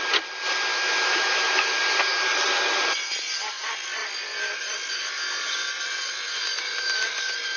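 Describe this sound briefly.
Large sawmill circular saw blade ripping lengthwise through a thick wooden plank. It makes a steady, high-pitched cutting noise over a faint steady whine.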